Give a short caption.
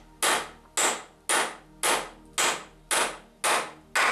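Hammer driving nails into the wooden battens of a stud frame.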